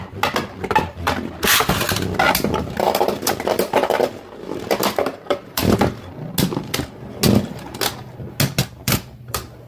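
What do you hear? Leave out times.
Plastic Beyblade Burst spinning tops clicking and clacking as they hit each other and the stadium walls, in sharp separate knocks at irregular intervals.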